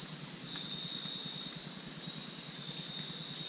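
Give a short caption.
Steady, high-pitched chirring of a night-insect chorus, most likely crickets, going on without a break. A few faint snaps and knocks come through it.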